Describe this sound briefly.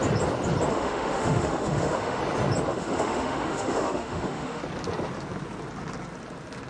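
LNER Azuma Class 801 electric train passing at speed.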